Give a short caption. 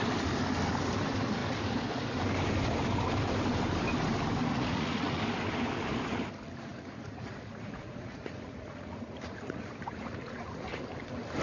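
Water running steadily along a narrow stone-lined irrigation channel, a continuous rushing and trickling. The level jumps abruptly up or down a few times.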